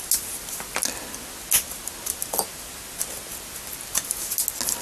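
Metal tweezers clicking and tapping faintly and irregularly against a small hard plastic action figure while elastic ends are tucked into its hip. The sharpest click comes a little under two seconds in.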